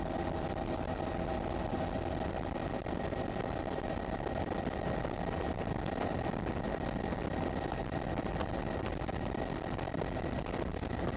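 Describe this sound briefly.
Helicopter turbine and rotor noise heard from inside the cabin with the doors off: a steady drone with high, even whining tones.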